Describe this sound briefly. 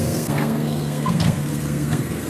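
Water gushing steadily from a borewell's submersible pump outlet, with a steady low hum underneath.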